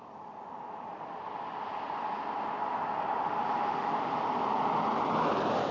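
2010 Chevrolet Camaro RS driving past at speed: its engine and road noise build steadily as it approaches, peak as it goes by close near the end, and drop in pitch as it passes.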